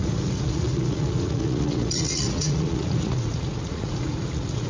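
Dal fritters deep-frying in hot oil, a steady sizzle, with a brief louder burst of sizzling and utensil scraping a little past two seconds in as a spoon works among them. The fritters are fully fried and ready to come out.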